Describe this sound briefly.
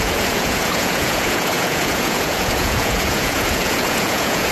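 Shallow river flowing over rocks: a steady rushing of running water.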